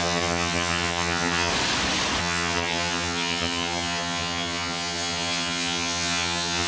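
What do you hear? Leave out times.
Jet airliner noise from an Airbus A320 landing on a wet runway.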